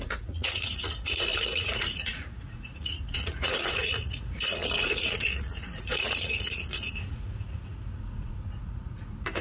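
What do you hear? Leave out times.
Small balls rolling and rattling around the tracks of a plastic tower-of-tracks cat toy as a kitten bats them, with a bright jingling ring.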